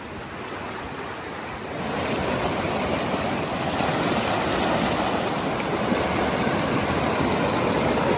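Mountain stream rushing and splashing over rocks and fallen logs: a steady whitewater rush that grows louder about one and a half seconds in.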